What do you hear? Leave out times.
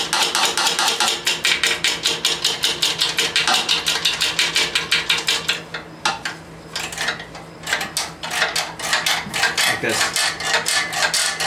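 Socket ratchet clicking in quick runs as nuts are tightened onto an exhaust flange's spring bolts.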